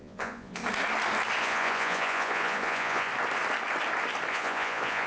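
Audience applauding, breaking out about half a second in and going on steadily.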